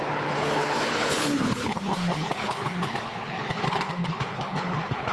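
Race car engine at high revs passing by on a hill-climb course. Its pitch rises and drops with gear changes, and from about one and a half seconds in there is a rapid crackle of sharp pops.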